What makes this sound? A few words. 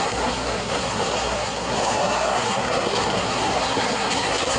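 sea waves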